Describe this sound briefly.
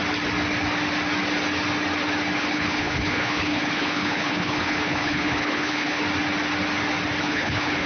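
A steady motor hum with an even hiss running under the whole stretch, with only a few faint clicks.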